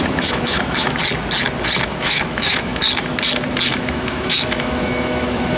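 Hand ratchet wrench tightening the positive battery terminal clamp nut: about a dozen quick ratcheting clicks, roughly three a second, that stop about a second before the end.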